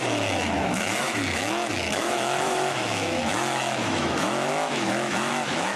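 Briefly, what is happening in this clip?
Mega truck engines revving hard, the pitch climbing and dropping again and again as the trucks power through loose dirt.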